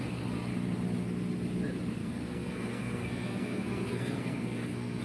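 A steady low motor hum with several even tones, running without a break.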